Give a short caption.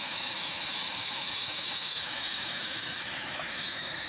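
Hand-held gas torch flame hissing steadily as it heats copper refrigerant lines at a condenser's brass service valves, warming the joints for sweating (soldering).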